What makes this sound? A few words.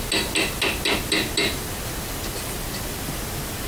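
hammer on chisel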